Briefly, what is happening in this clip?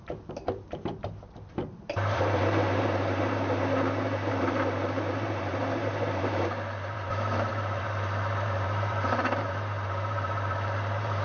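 Irregular clicks and ticks as the lathe carriage controls are worked by hand.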